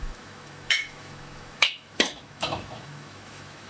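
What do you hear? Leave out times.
A handful of sharp, irregular metal clanks and knocks from the wok and cooking utensils, some ringing briefly, over a steady low hum.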